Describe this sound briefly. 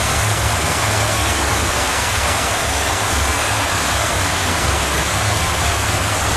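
Whitewater rapids rushing loudly and steadily.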